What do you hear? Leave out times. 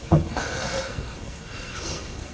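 Hand tools on a car's steering joint: scattered metal clicks and clinks as a spanner and socket are fitted to and worked on the nut, with light handling rustle between them.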